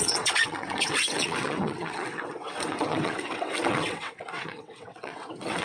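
Water sloshing and splashing in a styrofoam fish box as a whole tuna is shifted about in icy salt water by hand, with small knocks of the fish against the box.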